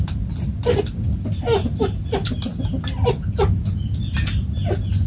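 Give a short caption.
Short animal calls, each sliding down in pitch, repeated at irregular intervals, with sharp clinks of chopsticks and spoons against metal bowls.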